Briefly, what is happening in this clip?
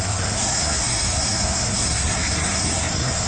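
Crickets chirping in a steady, fast, even pulse, with a low steady rumble underneath.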